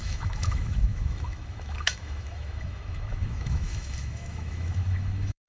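Steady low rumble of wind buffeting the camera microphone over river water, with one sharp click about one and a half seconds in. The sound cuts out briefly just before the end.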